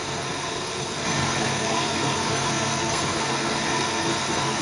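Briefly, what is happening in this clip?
Electric stand mixer running, its whisk beating egg whites and sugar into a meringue in a stainless steel bowl.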